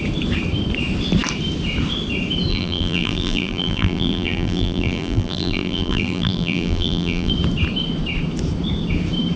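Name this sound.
animal call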